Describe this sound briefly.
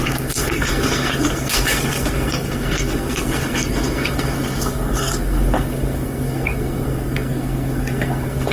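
Close-up mouth sounds of a person chewing tteokbokki rice cakes.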